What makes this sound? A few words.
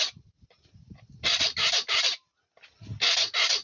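file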